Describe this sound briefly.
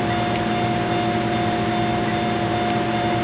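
Steady mechanical hum with several held tones, like a fan or blower running.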